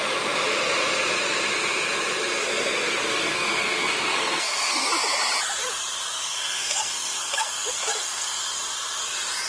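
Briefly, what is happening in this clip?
Handheld hair dryer blowing steadily over an aluminium-foil-covered head, heating bleach on the hair so the colour lifts faster.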